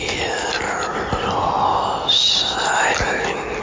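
A faint, breathy whispering voice with no clear words and a hissy breath a little past halfway, with a few soft clicks.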